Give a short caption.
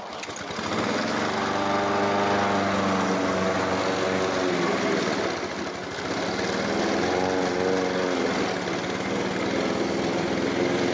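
Poulan Pro 21-inch gas push lawn mower running at full throttle while cutting grass.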